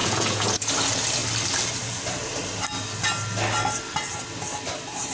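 Hot oil sizzling in a kadai as chunks of green capsicum and whole dried red chillies fry for a tempering (baghar). Past the middle the sizzle thins and gives way to stirring in the pan.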